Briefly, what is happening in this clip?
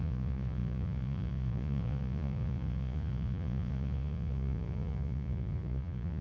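Wind rushing over the action camera's microphone during paraglider flight: a loud, steady, low rumble.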